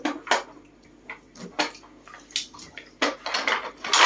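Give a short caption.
Wooden blocks clacking against each other and against a small wooden box as a monkey rummages through them, a string of irregular knocks and rattles.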